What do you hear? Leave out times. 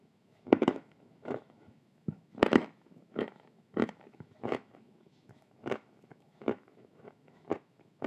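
Close-miked eating sounds of a thick creamy dessert taken by the spoonful.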